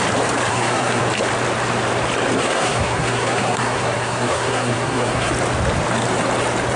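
Steady rush of a fast, shallow river running over riffles, with a steady low hum underneath.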